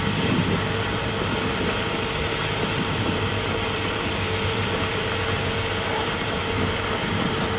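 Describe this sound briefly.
Brazing torch flame hissing steadily while it heats a copper refrigeration coil tube to braze shut a hole burned through it.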